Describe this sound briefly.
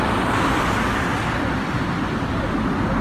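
Steady outdoor background noise of distant traffic and rail yard hum, swelling a little now and then, with no train passing close by.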